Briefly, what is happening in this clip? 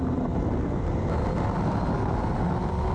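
Several motorcycle engines running together in a slow-moving mass ride, their pitches rising and shifting as different bikes accelerate, over a dense steady rumble.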